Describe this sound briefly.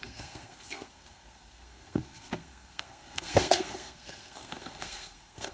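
Cardboard speaker box and its insert being handled: scattered light taps, scrapes and knocks.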